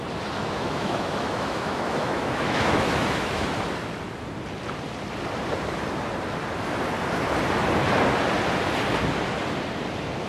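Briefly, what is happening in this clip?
Wind buffeting the microphone outdoors.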